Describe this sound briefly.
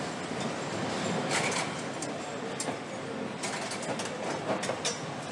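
Engine assembly-line noise: a steady machinery din with frequent short metallic clicks and clatter of parts being handled and fitted.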